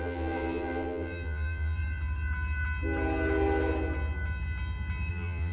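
Union Pacific diesel locomotive's multi-chime air horn sounding the grade-crossing signal as the train approaches. A long blast cuts off about one and a half seconds in, a short blast comes around three seconds in, and a final long blast starts near the end, over a steady low rumble.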